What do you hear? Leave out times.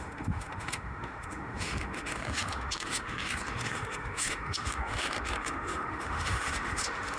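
Plasti Dip rubber coating being peeled by hand off chrome grille trim: irregular crackling, ticking and scraping as the film lifts and pulls away.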